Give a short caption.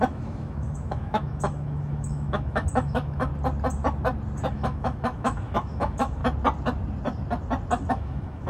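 Rhode Island Red hens clucking on and on in short, quick notes that come in clusters.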